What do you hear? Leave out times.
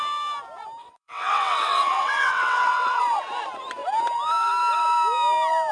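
Spectators at an amateur football match cheering and yelling, with long drawn-out high-pitched shouts.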